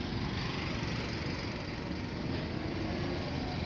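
Several small go-kart engines running at speed as the karts race past, a steady, high-pitched engine drone.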